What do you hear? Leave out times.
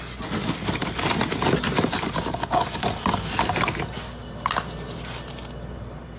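Plastic K-cup coffee pods clattering and rustling in a cardboard box.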